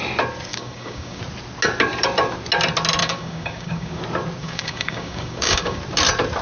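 Ratchet wrench clicking as the sway bar end link nut is worked loose: a sharp click about one and a half seconds in, a quick run of clicks around three seconds, and three short ratcheting strokes about half a second apart near the end.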